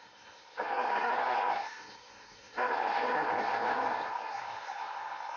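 Multi-chime train horn chord sounding a short blast about half a second in, then a long blast of about three seconds near the end. These are the closing short and long of a long-long-short-long grade-crossing signal.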